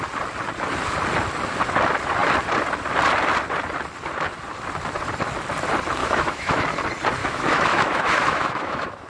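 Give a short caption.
Wind buffeting the microphone of a moving vehicle over road and traffic noise.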